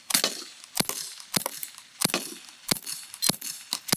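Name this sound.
BB pistol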